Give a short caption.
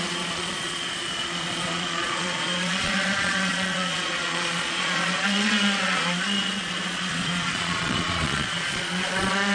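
Hexacopter's six electric motors and propellers whirring as it hovers in strong wind, the pitch wavering up and down as the motors speed up and slow to hold position against the gusts. Wind buffets the microphone.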